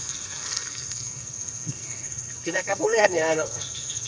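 Insects trilling steadily, a high-pitched, finely pulsing buzz, with a voice speaking briefly near the end.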